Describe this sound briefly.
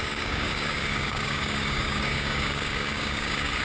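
Steady machinery hum and whine heard inside a container crane operator's cab.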